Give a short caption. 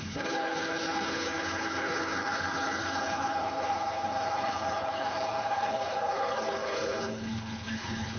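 Union Pacific diesel freight locomotive blowing its horn for a grade crossing in three long chord blasts, the last one held longest, over a steady low engine rumble.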